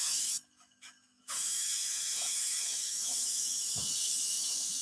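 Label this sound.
spray gun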